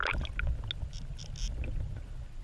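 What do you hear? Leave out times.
Water sloshing and gurgling.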